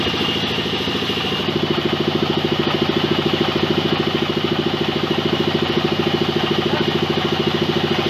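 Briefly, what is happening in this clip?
Large belt-driven band saw sawmill running as a log is fed through it lengthwise: a steady, fast-pulsing mechanical drone from the drive.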